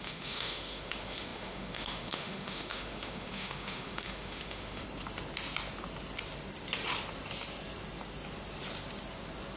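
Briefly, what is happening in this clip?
A sheet of paper being folded back and forth into accordion pleats, rustling and crackling softly as the creases are pressed. There are scattered short clicks and a few brief rustles.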